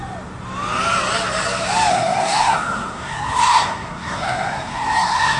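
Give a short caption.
iFlight Archer X5 five-inch FPV quadcopter flying, its brushless motors and propellers whining and sliding up and down in pitch with the throttle.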